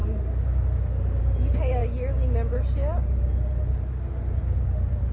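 Steady low rumble of a 4x4 vehicle driving along a dirt trail, heard from inside the cab, with brief voices over it near the start and about one and a half to two and a half seconds in.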